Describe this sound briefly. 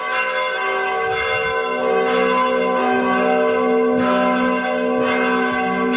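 Church bells rung by pull ropes, heard close up from inside the bell tower.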